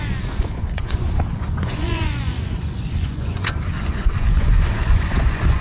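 Baitcasting reel on a cast: its spool whirs and falls in pitch twice, each time for under a second, near the start and about one and a half seconds in. A few sharp clicks of the reel follow, the loudest about three and a half seconds in, over wind rumbling on the microphone.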